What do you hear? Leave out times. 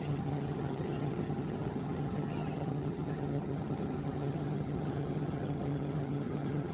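Steady in-cabin drone of a Bombardier DHC-8 Q400's turboprop engines and propellers in flight: a loud, even low rumble with steady humming tones on top.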